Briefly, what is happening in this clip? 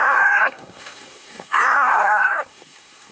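A man screaming in four loud cries.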